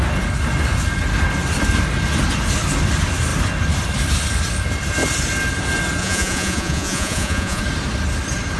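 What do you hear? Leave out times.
Long freight train of double-stack container well cars rolling past close by: a steady rumble of wheels on the rails, with a thin high tone held throughout and a few faint knocks.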